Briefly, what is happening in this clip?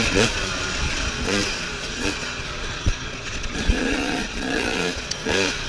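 KTM EXC enduro motorcycle being ridden hard: the engine revs up and drops back again and again through gear changes, with frequent knocks and clatter from the bike over rough ground.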